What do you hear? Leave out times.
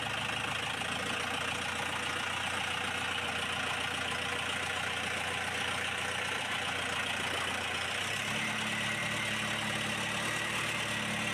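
Farm tractor's diesel engine running steadily as the tractor is driven through a wet field.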